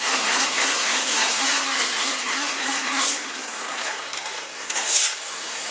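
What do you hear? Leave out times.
QTJ4-26A semi-automatic concrete block forming machine working through a cycle: sharp metallic knocks.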